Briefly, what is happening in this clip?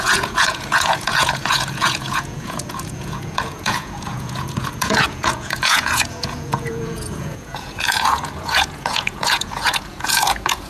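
A metal spoon stirring and mashing thick, wet spice paste in a bowl, with rapid irregular clicks and scrapes against the bowl. There are a couple of short pauses.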